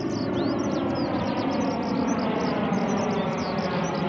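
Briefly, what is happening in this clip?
Embraer 170 airliner's turbofan jet engines heard overhead in cloud: a steady rushing jet noise with a slow sweeping, phasing tone as the aircraft moves.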